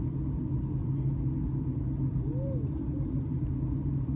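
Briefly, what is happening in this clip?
Steady cabin noise inside a Boeing 737 MAX 8 in flight: a low, even drone from its CFM LEAP-1B engines and the airflow over the fuselage, with a strong low hum underneath.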